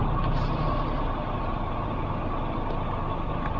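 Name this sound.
vehicle engine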